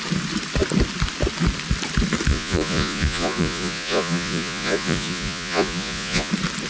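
Raindrops tapping on the camera, heard as irregular soft thumps with light ticks, several a second and thickest in the first half.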